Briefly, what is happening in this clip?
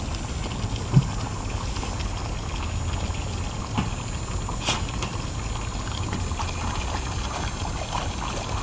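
Garden hose stream splashing steadily into a shallow plastic kiddie pool, with two dogs splashing as they step about in the water.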